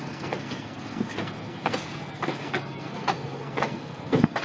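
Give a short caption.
Vintage passenger coaches rolling past close by, their steel wheels clacking over rail joints in irregular clusters over a steady low rumble.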